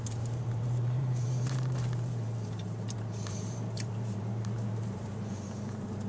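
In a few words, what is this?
car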